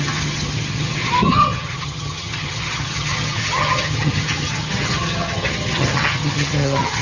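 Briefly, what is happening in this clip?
Steady hiss of rain falling on a wet paved surface, with young children's shouts and calls over it.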